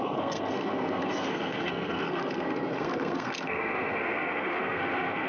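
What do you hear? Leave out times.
Large-scale garden railway cars rolling along the track, heard from a camera car riding in the train.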